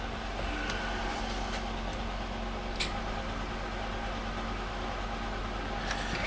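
Steady low mains hum from a switched-on transformer MIG welder, with no arc struck. A sharp click right at the start and another about two and a half seconds in.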